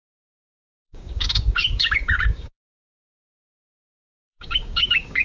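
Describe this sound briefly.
Stripe-throated bulbul singing.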